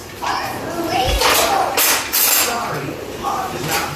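Metal cutlery clinking as a spoon is picked out from among other utensils, a few short sharp clinks in the middle.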